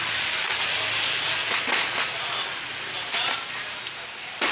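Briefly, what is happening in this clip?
A scattering of sharp knocks and clacks over steady background noise.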